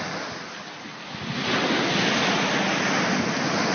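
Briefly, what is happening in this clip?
Waves breaking and swashing up and back down a sand beach in a large wave flume, the erosive surf that is cutting a beach scarp.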